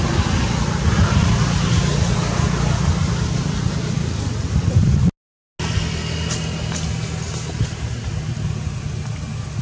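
Steady rumble of a motor vehicle's engine running. The sound cuts out for half a second about halfway through, then returns a little quieter.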